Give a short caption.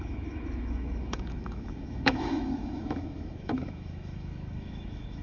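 A steady low rumble with three sharp knocks.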